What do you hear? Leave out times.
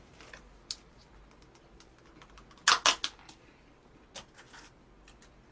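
Sharp plastic clicks and taps from a plastic spoon and a small plastic cup being handled.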